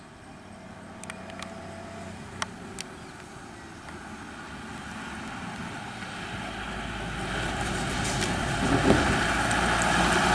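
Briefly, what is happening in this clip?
Bus engine running, growing steadily louder as the bus comes up the road. After a sudden change, another vehicle's engine runs with its pitch rising and falling.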